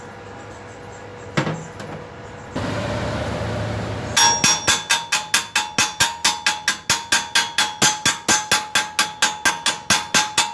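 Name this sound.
chipping hammer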